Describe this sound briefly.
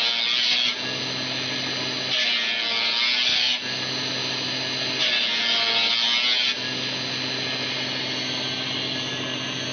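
Small powered wood-turning (dowel-rounding) machine running steadily.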